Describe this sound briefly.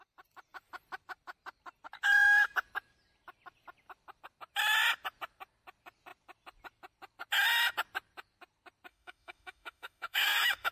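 Red junglefowl hen calling.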